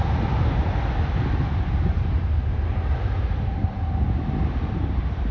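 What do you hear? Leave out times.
Boeing 777-300ER's twin GE90-115B jet engines at takeoff power during the takeoff roll.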